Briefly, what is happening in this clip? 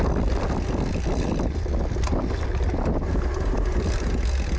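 Cyclocross bike ridden at race speed: wind buffeting the microphone over a steady low rumble, with scattered rattles and clicks.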